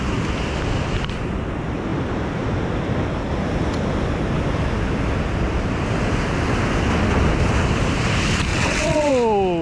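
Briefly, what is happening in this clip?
Heavy surf breaking against a rocky shoreline: a constant loud rush of crashing waves and churning foam, with wind on the microphone.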